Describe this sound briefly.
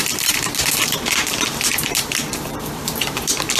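Clear plastic treat bag crinkling as it is worked down tightly over a bottle by hand.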